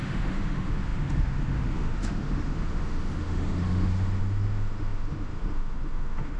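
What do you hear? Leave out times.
First-generation Toyota Yaris heard from inside the cabin while driving: its engine runs under a steady haze of tyre and road noise. The engine note shifts as the car slows and speeds up.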